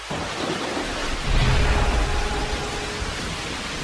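Thunderstorm: rain comes in suddenly just after the start, and a low rumble of thunder swells up about one and a half seconds in, then eases.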